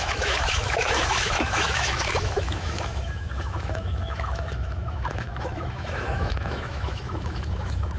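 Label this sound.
water splashing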